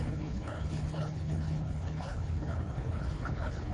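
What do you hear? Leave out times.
Two dogs play-wrestling, with panting and small whining noises scattered through.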